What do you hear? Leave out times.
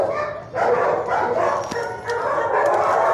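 Many dogs barking at once in shelter kennels, a continuous din of overlapping barks.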